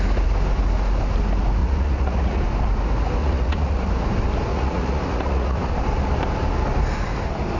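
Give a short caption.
Street ambience on a walk.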